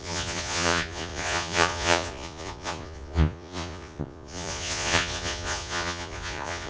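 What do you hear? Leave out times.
Trading-card packs and cards being handled.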